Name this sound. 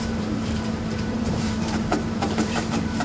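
felting needle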